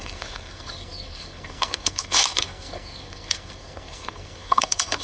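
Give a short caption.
Outdoor field sound.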